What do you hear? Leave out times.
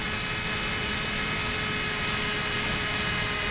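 Electric motor and propeller of an AXN Floater RC plane, heard from an onboard camera.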